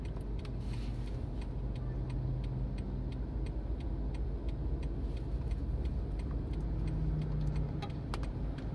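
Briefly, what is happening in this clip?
Steady low rumble of passing road traffic, cars and motorbikes, heard from inside a parked car, with scattered faint clicks.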